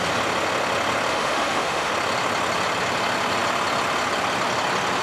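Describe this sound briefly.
Fire engine's diesel engine running.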